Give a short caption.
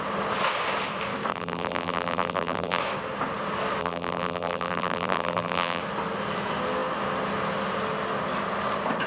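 Heavy diesel engine of a large tracked excavator running steadily.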